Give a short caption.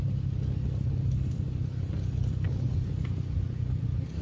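Steady low rumble of a road vehicle travelling along a highway: engine and road noise.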